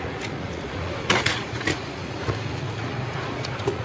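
A few small clicks and taps of a screwdriver and the phone's metal frame being picked up and handled on a silicone repair mat, the loudest a quick double click a little under one and a half seconds in, over a steady low hum.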